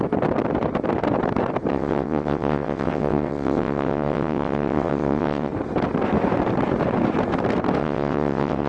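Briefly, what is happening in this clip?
Steady wind rush buffeting the microphone of a camera on a moving motorcycle at road speed, fluttering throughout, with the motorcycle running underneath.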